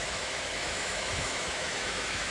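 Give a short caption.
Oxyfuel cutting torch's preheat flame burning with a steady, even rushing hiss.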